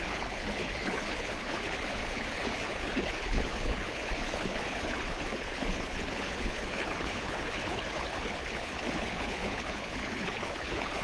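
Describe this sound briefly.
Rain falling steadily on the open water of a lake, an even patter of drops with no let-up.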